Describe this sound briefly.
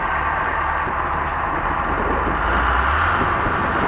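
Diesel engines of a heavy four-wheel-drive tractor and a Shacman dump truck running steadily under load as the tractor tows the truck through deep snow on a cable.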